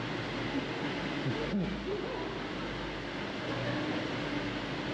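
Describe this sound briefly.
Jeep Rubicon driving slowly through a mine tunnel.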